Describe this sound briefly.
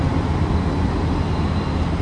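Seaside Liner diesel train pulling away down the line, a steady low rumble of engine and rail noise slowly fading as it recedes.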